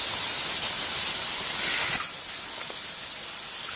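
Skewered marinated chicken frying in hot mustard oil in a frying pan, a steady sizzling hiss. It drops a little in level about two seconds in.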